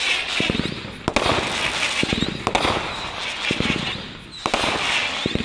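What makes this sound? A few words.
fireworks cake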